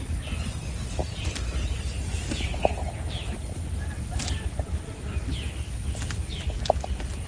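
Goats feeding on a pile of fresh leafy fodder: faint chewing and leaf noise with two sharp clicks, about two and a half and six and a half seconds in. Short bird chirps come and go over a low steady rumble.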